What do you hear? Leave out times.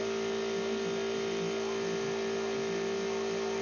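Compressed-air blow gun hissing as it blows out the cooling fins of an Evolution V-twin engine, over a steady hum.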